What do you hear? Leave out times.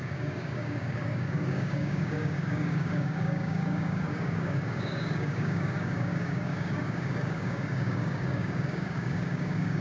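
Motorbike and scooter engines running steadily at low speed in a convoy, heard from the back of one of the bikes, with a continuous low drone.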